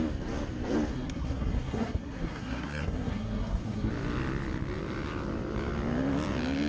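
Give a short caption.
Motocross dirt bike engine heard from the rider's helmet camera, its pitch repeatedly rising and falling as the throttle is opened and shut through the turns and straights, with other bikes close by. Rushes of wind noise over the helmet come and go.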